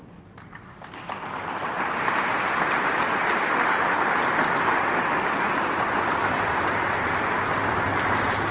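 Audience applauding: scattered claps about a second in build quickly into full applause, which holds steady and then fades away near the end.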